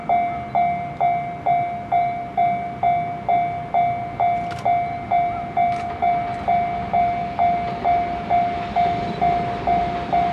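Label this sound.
level crossing bell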